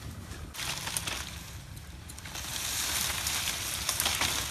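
Wind buffeting the microphone outdoors: a steady low rumble, with a rushing hiss that grows louder about halfway through and a few light clicks.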